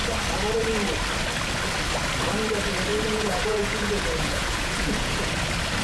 waterish areas, Shugakuin Imperial Villa, Kyoto - streams
gardens sonority
dark green lights, curves of water from all directions, liquid flow
Kyōto-fu, Japan, 1 November 2014, 15:41